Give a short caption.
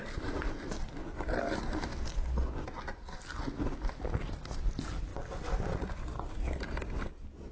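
Someone biting and chewing shaved ice dusted with matcha powder: a dense run of sharp, crisp crunches of ice.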